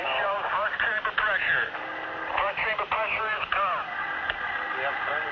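Unclear, tinny radio voice chatter on the mission control communication loops, several voices talking over each other through a narrow, telephone-like band. A faint steady tone sits under the voices, joined by a higher steady tone from about two-thirds of the way in.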